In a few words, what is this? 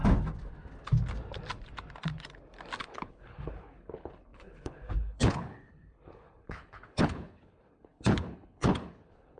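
shotgun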